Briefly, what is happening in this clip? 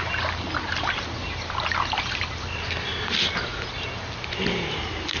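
River water splashing and sloshing at the edge of a concrete bank: a run of small, irregular splashes.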